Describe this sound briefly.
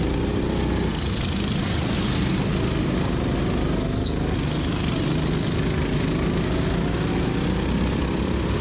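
Racing kart's engine heard from onboard, running hard with its pitch climbing steadily over a long stretch.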